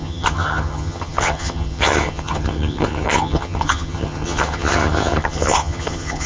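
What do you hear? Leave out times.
A person eating soft cream cake from a spoon, heard up close: wet mouth and chewing sounds with many small clicks, and a few louder slurping mouthfuls.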